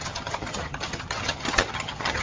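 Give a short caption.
Plastic and brown paper shopping bags rustling and crinkling as items are dug out of them.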